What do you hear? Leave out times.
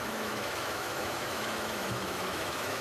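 Textile warping machine running.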